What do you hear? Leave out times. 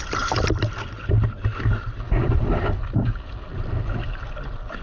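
Water splashing and sloshing around an inflatable dinghy as a snorkeler surfaces and climbs aboard, with irregular knocks and splashes against the boat.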